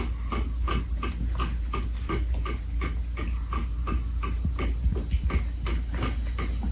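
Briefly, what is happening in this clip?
Cat lapping water from a bathtub faucet.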